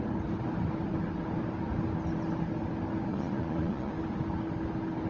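Steady background hum and hiss holding one constant low tone, with a couple of faint clicks.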